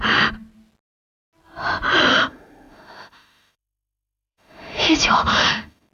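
Three short, soft breaths from a person, separated by silence: one near the start, one about one and a half seconds in, and one about four and a half seconds in.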